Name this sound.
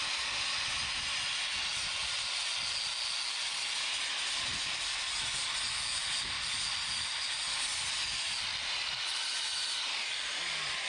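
grinder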